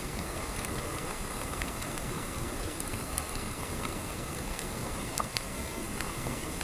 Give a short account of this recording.
Underwater recording (3m deep) which in parts sounds more like a fireplace for me. Recorded with Cold Gold Hydrophone on Tascam DR 100 Mk3.